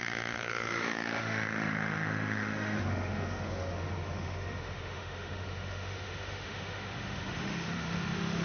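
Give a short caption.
Road traffic passing close by: vehicle engines going past one after another, their pitch dropping as each one passes, over a steady low engine drone.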